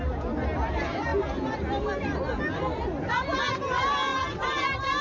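Outdoor crowd chatter: many people talking and calling out at once. A bit past halfway through, a louder, high voice rises above the crowd in long held calls.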